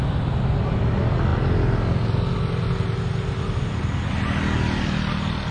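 Road traffic: cars and motorbikes driving past with a steady engine rumble. A passing vehicle's engine tone runs through the middle, and tyre hiss swells about four to five seconds in.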